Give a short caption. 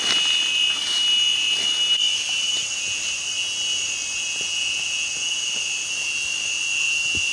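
Insects droning steadily at a high pitch in the forest, with a few faint scratches and taps of fingers digging in loose soil.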